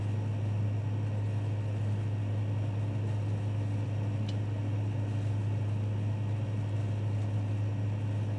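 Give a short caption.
Steady mechanical hum with a strong low tone, from a cooling unit running in the boat's cabin.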